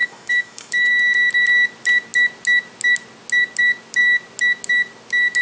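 Continuity beeper of an Aneng AN-888S bench multimeter: a string of short, high beeps at irregular spacing, one held for about a second, sounding the instant the test probes make contact. The beep answers contact quickly, the sign of a fast continuity test.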